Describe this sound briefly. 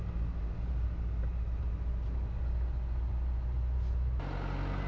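Isuzu NPS truck's diesel engine running as it drives slowly along a narrow bush track, a steady low drone heard from inside the cab.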